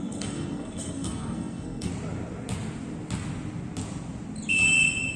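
A volleyball being hit and bouncing on a wooden court in a large hall, sharp knocks coming roughly every half second to a second over background voices. Near the end a short, loud whistle blast.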